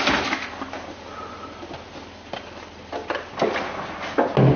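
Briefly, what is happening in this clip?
Light kitchen clatter and small clicks.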